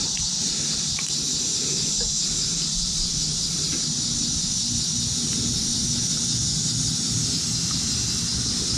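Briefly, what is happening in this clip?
Steady high-pitched buzz of an insect chorus.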